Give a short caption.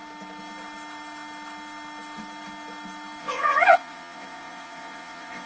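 Steady electrical hum of a laser cutter, made of several fixed tones. About six short, sharp squeaks come at irregular intervals over it.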